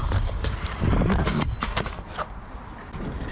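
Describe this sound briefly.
Stunt scooter wheels rolling over concrete.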